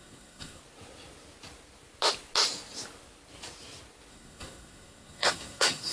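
Hands striking together as someone signs: two pairs of sharp slaps, the first pair about two seconds in and the second near the end.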